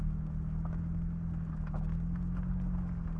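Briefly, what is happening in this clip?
Car driving on a road: steady low road and wind rumble with a low engine hum that wavers slightly in pitch, and scattered small ticks from the tyres.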